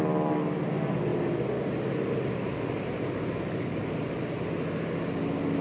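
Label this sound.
engine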